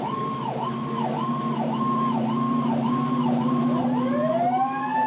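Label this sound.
fire engine siren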